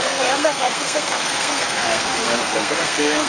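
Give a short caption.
Shallow, rocky mountain river rushing and splashing over stones in small rapids: a steady, even rush of water.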